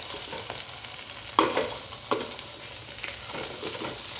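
Beef steaks sizzling and crackling as they fry in the inner pot of an electric rice cooker, the water cooked off. Two sharper knocks, about one and a half and two and a half seconds in, from the plastic rice paddle moving in the pot.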